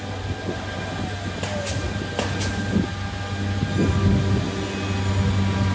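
Holztek D2400-CNC lock and hinge boring machine running: a steady electrical hum with thin motor whines that shift in pitch as the gantry head travels along the panel, and a few sharp clicks.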